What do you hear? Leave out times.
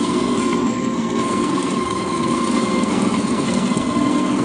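Pellet mill running steadily under load, extruding tofu cat litter pellets: a constant loud machine drone with a steady whine over it.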